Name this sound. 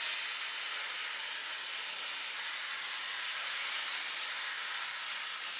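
steam locomotive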